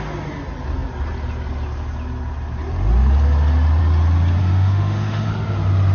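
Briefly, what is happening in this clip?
Dennis side-loader garbage truck working a bin: its diesel engine revs while the hydraulic lifting arm whines up and down in rising and falling glides, with a few metallic knocks.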